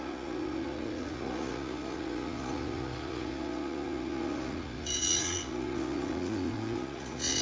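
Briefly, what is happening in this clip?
Electric motor of a homemade bench sharpener running with a steady hum.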